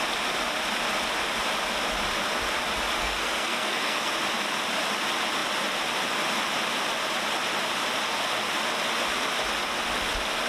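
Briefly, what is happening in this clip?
Water falling in a curtain of streams off a flume bridge and splashing into the canal below: a loud, steady rush.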